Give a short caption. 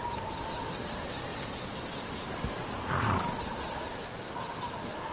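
Horses of a mounted army standing in the snow, over a steady hiss with a wavering whistle like wind.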